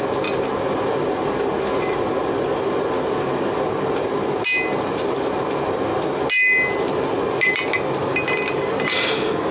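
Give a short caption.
Hammer striking the top die of a guillotine-style spring swage to fuller a hot leaf-spring knife blank: a few light metallic taps.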